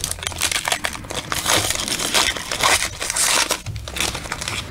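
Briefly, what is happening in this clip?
Plastic trading-card pack wrapper being torn open and crinkled by hand.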